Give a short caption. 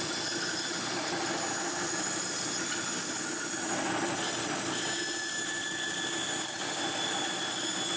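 Bandsaw with a half-inch blade running steadily and cutting through a small block of wood.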